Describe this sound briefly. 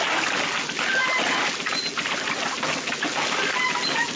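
Wooden treadle chain pump lifting water along its trough: water splashing and pouring in repeated surges, with short high squeaks from the mechanism.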